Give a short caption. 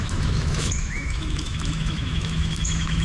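Outdoor ambience: short bird chirps now and then over a steady low rumble, with a few light clicks.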